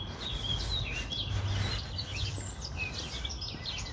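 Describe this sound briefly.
Many small birds chirping busily in quick, overlapping calls over a low background rumble.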